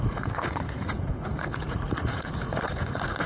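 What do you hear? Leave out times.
A small fishing kit being opened and its packaging handled: irregular crinkling and sharp little clicks.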